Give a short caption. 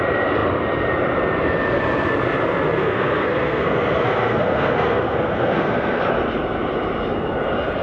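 Airbus A320-family twin-jet airliners on final approach.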